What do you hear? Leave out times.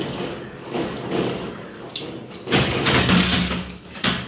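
Water poured from a plastic mug over long hair, splashing onto a concrete floor, in several separate pours.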